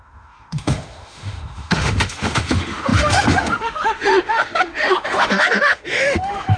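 Several people laughing loudly as a homemade wooden half-pipe ramp breaks apart under a rider, with sharp wooden knocks and clatter mixed into the laughter.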